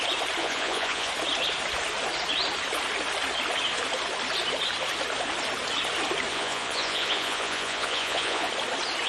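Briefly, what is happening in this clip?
Steady rushing noise of running water, like a stream, with small flickers of splashing through it.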